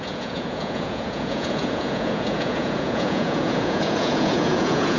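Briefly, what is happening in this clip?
R68 subway train on elevated track approaching and drawing alongside, its rumble growing steadily louder.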